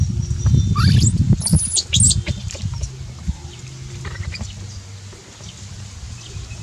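Baby macaque giving a few short, high-pitched squeaks between about one and two and a half seconds in, over scrabbling and rustling as it rolls on gravel.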